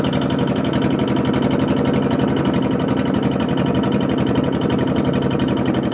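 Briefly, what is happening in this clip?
Boat engine running steadily, a constant low drone that holds the same pitch throughout.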